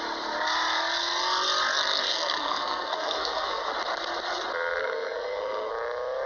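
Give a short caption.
Car engine running under acceleration, its pitch climbing.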